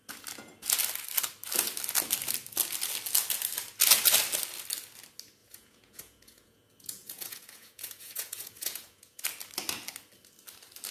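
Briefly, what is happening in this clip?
Small plastic instant-noodle seasoning sachets crinkling as they are torn open and squeezed out, in irregular bursts of rustling.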